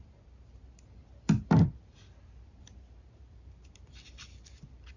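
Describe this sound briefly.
Small scissors snipping thread, among quiet rustles of origami paper and string. The sounds come as scattered short clicks.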